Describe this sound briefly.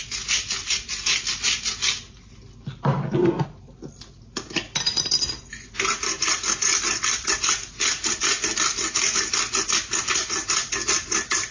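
Hand-twisted grinder cracking coarse Himalayan salt.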